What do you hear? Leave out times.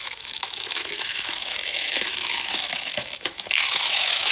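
Adhesive crackling and tearing as a heavily glued makeup piece is peeled off the skin, with many small clicks.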